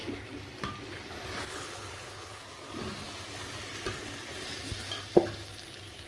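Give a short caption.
Chicken pieces frying in a thick onion masala, sizzling steadily while a metal slotted spatula stirs them in a stainless steel pot. A few sharp knocks of the spatula on the pot.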